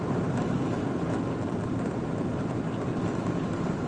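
Steady jet engine rumble and rolling noise heard from inside the cabin of a Boeing 777-200ER moving along the ground, even in level throughout.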